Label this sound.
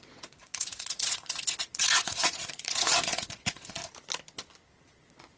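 card pack wrapper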